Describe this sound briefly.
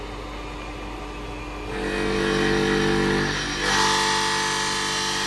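CNC stone-cutting machine: a steady motor hum.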